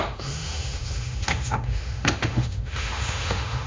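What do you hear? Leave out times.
Steel transmission gears and shafts clinking and knocking as they are handled and set down on a wooden workbench, with a string of sharp metal clanks.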